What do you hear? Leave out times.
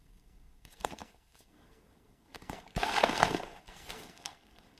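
Cereal packaging being handled: a few light clicks.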